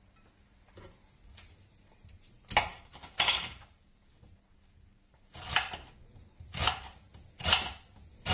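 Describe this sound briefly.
Chef's knife chopping an onion on a cutting board.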